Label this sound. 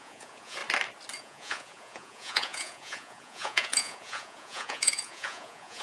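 falling candy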